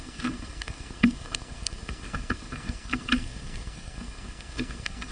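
Irregular light taps and clicks from a black-capped chickadee landing and pecking at seed on a feeder close to the microphone, with one sharper knock about a second in.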